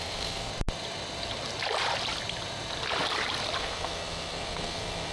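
Water splashing twice in the shallows as a fish is released and swims off, over a steady hiss. The sound drops out completely for an instant about a second in.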